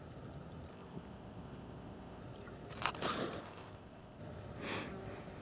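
Small metal bite-alarm bell clipped on the fishing line jingling briefly, twice, about three and five seconds in, the first louder: a fish tugging the bait, which the angler puts down to gobies.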